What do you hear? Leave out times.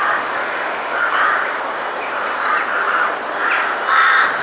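A large flock of rooks cawing.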